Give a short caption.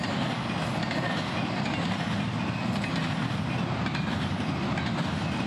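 Freight cars of a BNSF intermodal train rolling past at steady speed: a continuous rumble of steel wheels on rail, with repeated clickety-clack as the wheels cross the rail joints. The cars are double-stack container well cars and trailer-carrying flatcars.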